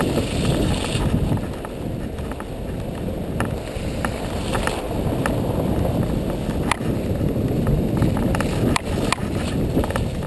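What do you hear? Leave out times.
Onboard sound of a vehicle driving along a snowy track.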